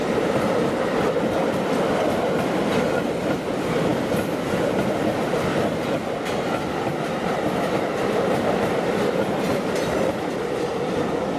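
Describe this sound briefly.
Freight train wagons rolling steadily past, wheels clacking over the rail joints.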